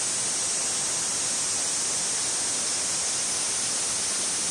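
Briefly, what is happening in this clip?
Compressed air hissing loudly and steadily as it drives a small handmade brass reciprocating model engine, a high, even hiss with no distinct exhaust beats.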